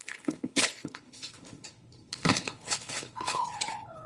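Thin plastic wrapping being torn and crinkled as it is peeled off a block of ice, in irregular crackles and rustles. A faint wavering whine joins near the end.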